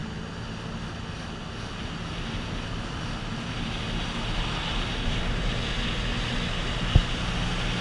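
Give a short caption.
Personal watercraft (jet ski) engine running at speed with the rushing hiss of its jet spray and wind.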